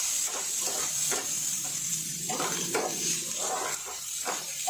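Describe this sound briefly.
Chopped onions sizzling in hot oil in a frying pan, stirred with a spatula that scrapes across the pan in quick, irregular strokes over a steady high hiss.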